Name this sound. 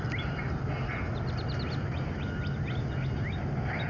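bird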